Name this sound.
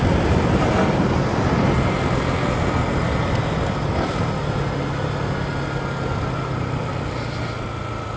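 motorcycle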